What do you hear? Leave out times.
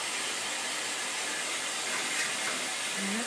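Water running steadily into a bathtub during a dog's bath, an even hiss throughout.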